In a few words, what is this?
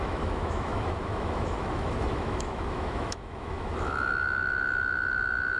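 frog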